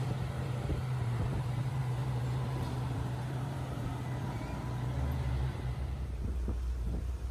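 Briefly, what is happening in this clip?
Heavy earthmoving machine's diesel engine running steadily under work.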